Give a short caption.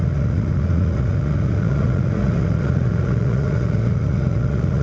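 Light piston airplane's engine and propeller running at steady high power through the takeoff and climb-out, heard from inside the cabin as a loud, even drone that does not change.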